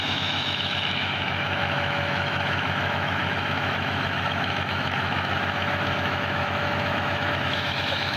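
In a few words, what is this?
tractor engine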